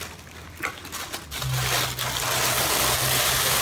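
Plastic packaging crinkling as it is handled, starting about one and a half seconds in and growing louder, a rustle of many fine crackles.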